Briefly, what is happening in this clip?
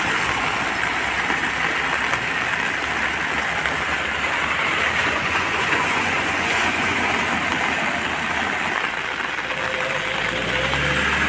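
Vehicles driving through floodwater during heavy rain: a steady hiss of rain and splashing water, with engines rumbling as they pass.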